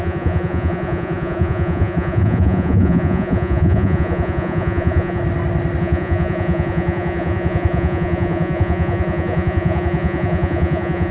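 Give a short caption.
Former Erie Lackawanna passenger coaches rolling slowly along the track over a steady diesel engine drone.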